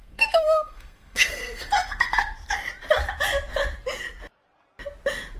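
A person laughing in a string of short, repeated bursts for about four seconds, then a brief pause and a couple more bursts near the end.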